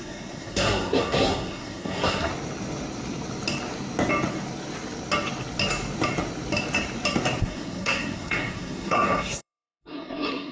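A wooden spoon stirring a thick stew in an aluminium pot, knocking and scraping against the metal sides in irregular strokes with a short ring after each knock.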